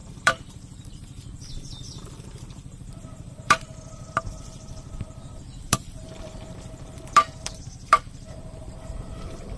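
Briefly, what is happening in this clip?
Kitchen knife chopping raw chicken pieces on a wooden log.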